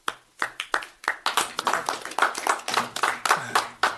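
A small group applauding: a few separate claps in the first second, then quicker, overlapping clapping from several people.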